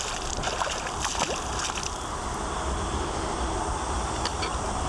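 Water sloshing and splashing around a hooked snakehead held in the water while the lure works free.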